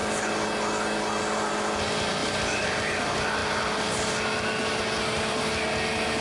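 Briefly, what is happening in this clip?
A vehicle engine running steadily at high highway speed, holding an even drone that does not rise or fall, with wind and road noise over it.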